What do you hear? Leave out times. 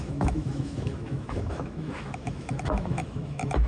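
Irregular light clicks and knocks.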